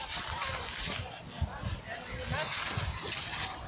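A horse breathing and blowing through its nostrils right at the microphone: two noisy breaths of about a second each, with a few low thumps.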